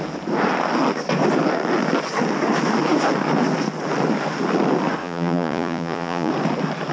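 Snowboard sliding slowly over packed, chopped-up snow: an uneven scraping and crunching that surges and fades, with one sharp click about a second in.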